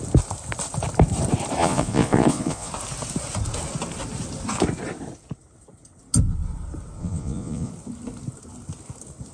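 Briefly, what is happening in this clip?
Footsteps through wet, slushy snow and then on wooden boards, amid rain pattering as many small, irregular taps.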